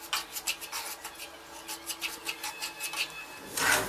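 Wooden spatula stirring and scraping dry semolina in a nonstick kadai: soft, faint rasping strokes, a few a second, getting louder near the end. The semolina is being dry-roasted on medium flame, before any ghee goes in.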